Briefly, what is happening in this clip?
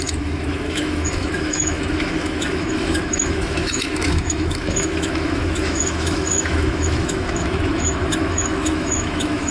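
Riding noise from a bike on the road: a steady low rumble and drone with light, regular ticking.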